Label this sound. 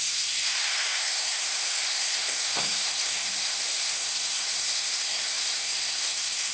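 air release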